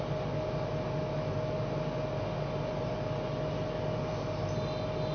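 Steady background hum with a constant mid-pitched whine, and a few faint scratches near the end.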